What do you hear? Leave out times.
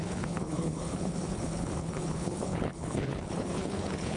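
Electric motors and propellers of a small camera drone whining steadily in flight, the pitch dipping and rising as the throttle changes, with wind buffeting the microphone.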